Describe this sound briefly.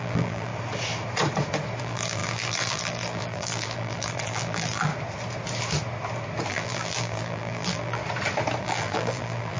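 Trading card hobby box and its packs being handled and opened by hand.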